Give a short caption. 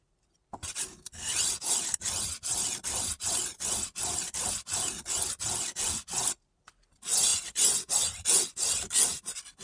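A steel kitchen knife held in a Hapstone T1 angle guide is stroked quickly back and forth across a sharpening stone, making loud rasping strokes in runs with short pauses.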